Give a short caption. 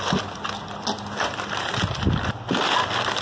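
Clear plastic packaging crinkling and crackling as a bike rack is pulled out of its wrapping and box by hand, with a few louder knocks and scrapes.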